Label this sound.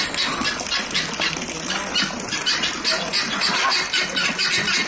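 guineafowl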